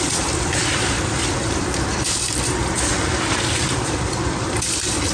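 Rice tipped from a plastic bowl into a pot of boiling water, with a few brief rushing splashes as it slides in, over the steady low bubbling of the pot.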